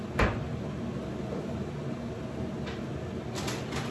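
Kitchen cabinet door being opened, with a sharp knock about half a second in and lighter clicks and knocks near the end, over a steady low hum.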